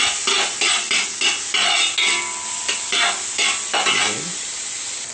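A utensil scraping and tapping around a hot metal wok, about three strokes a second, while butter melts and sizzles in it. The strokes stop a little after three and a half seconds in, leaving a quieter sizzle.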